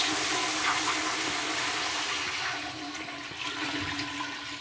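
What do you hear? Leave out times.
Toilet flushing.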